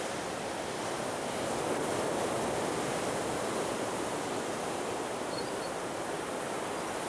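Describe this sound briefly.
Steady rushing noise, even and unbroken, with no distinct engine note or knocks.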